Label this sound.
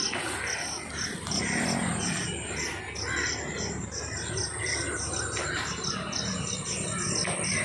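birds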